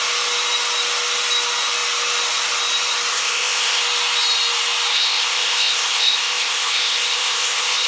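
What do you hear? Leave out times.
Electric die grinder running at a steady high whine with a Saburrtooth flame burr grinding into poplar to carve out an eyelid.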